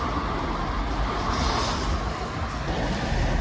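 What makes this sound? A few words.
wind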